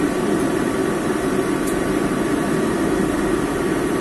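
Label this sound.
kitchen fan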